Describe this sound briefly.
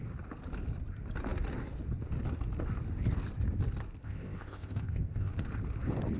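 Downhill mountain bike running fast over a dirt and root trail: wind buffeting the camera microphone, tyres rumbling on the ground and a steady clatter of knocks and rattles from the bike over bumps.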